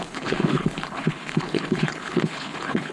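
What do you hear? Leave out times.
Mountain bike rolling over a loose, rocky trail.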